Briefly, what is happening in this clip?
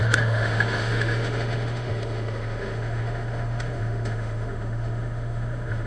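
Benedini sound unit in a 1/6-scale King Tiger RC tank playing its simulated tank-engine sound through a loudspeaker: a steady, loud, low running note.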